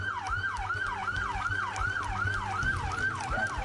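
Emergency vehicle siren in a fast yelp, its pitch dropping and snapping back up about three times a second.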